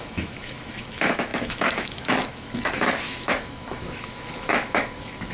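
Hardwood floorboards cracking and creaking as they are stepped on: a dozen or so sharp, irregular snaps in two clusters. This is the creaking floor the homeowner lists as a construction defect.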